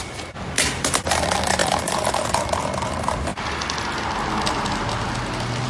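City street noise with traffic going by. About half a second in come three sharp clicks or knocks close together, the loudest sounds here.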